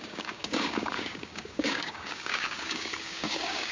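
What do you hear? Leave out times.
Stir-frying in a wok over a fire: food sizzling while a metal spatula scrapes and knocks repeatedly against the wok.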